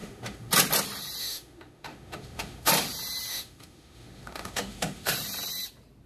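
A ratchet working fasteners loose in three short rasping bursts about two seconds apart, each starting sharply, with small clicks and knocks between.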